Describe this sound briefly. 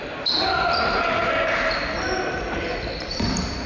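Indoor basketball play.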